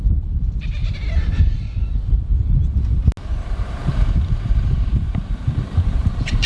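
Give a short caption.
A flock of vultures squabbling over a carcass, giving harsh calls off and on.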